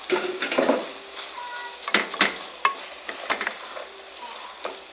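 Wooden spoon stirring shredded chicken through sizzling tomato sauce in a metal pot, scraping, with several sharp knocks of the spoon against the pot about two to three and a half seconds in.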